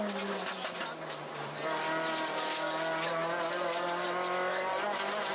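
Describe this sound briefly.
Renault Clio Williams rally car's 2.0-litre four-cylinder engine, heard from inside the cabin at stage pace.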